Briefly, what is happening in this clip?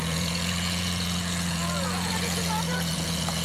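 Lamborghini Aventador V12 with an IPE aftermarket exhaust, loud.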